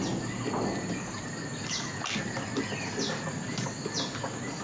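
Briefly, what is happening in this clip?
Insects droning steadily on one high note, with birds giving short chirps that fall in pitch now and then. A few sharp clicks stand out.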